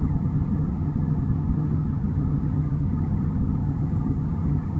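Freight train rolling past, a steady low rumble as its last cars go by on the rails.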